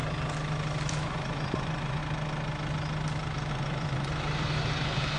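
Mercedes X-Class X250d's four-cylinder diesel engine idling steadily, with no revving.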